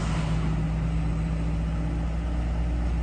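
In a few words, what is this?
car engine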